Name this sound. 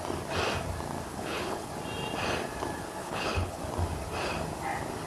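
dog breathing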